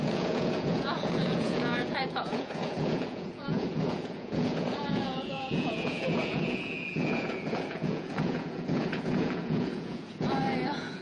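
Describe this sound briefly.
A young woman's voice moaning and whimpering in pain from a sprained ankle, in short broken sounds with one longer high whine, over continuous rustling of cloth and bedding.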